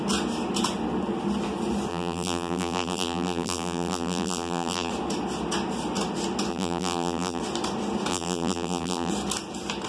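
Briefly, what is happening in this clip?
Paper being cut with a pair of scissors: a long run of small, irregular snips and clicks as the blades close through the sheet.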